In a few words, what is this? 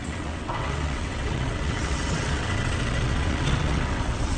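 rumble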